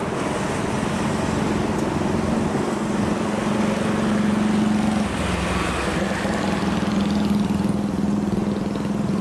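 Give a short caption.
Beechcraft King Air 350i's twin Pratt & Whitney PT6A-60A turboprops climbing out after takeoff.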